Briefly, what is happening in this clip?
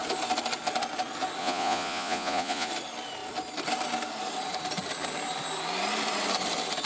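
Small electric power tool running.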